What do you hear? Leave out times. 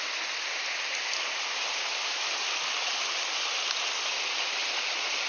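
Water rushing steadily, like a stream or the outflow at a small weir.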